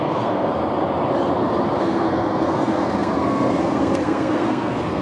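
Steady vehicle rumble with a faint humming tone running through it.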